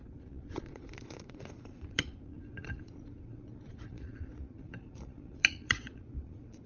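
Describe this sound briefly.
Serrated table knife sawing through a crusty bread roll on a plate, with scattered clinks and scrapes as the blade knocks against the plate.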